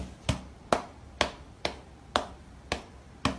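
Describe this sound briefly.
Sharp slaps of a cat's paw and a person's hand meeting as the standing cat swats at the hand.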